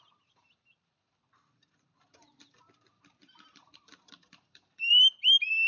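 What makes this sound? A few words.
magpie-robin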